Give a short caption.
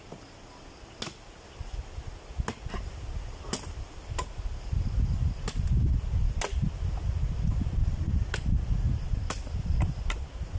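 Bolo knife chopping and trimming a thin wooden stick.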